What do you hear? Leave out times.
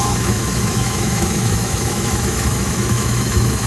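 KitchenAid tilt-head stand mixer running steadily, its flat beater churning thick peanut butter cookie dough in the steel bowl, with a low motor hum.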